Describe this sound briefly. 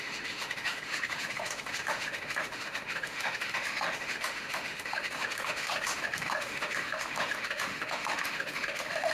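Wire whisk beating eggs in a plastic bowl, its wires scraping and tapping the bowl in quick, regular strokes.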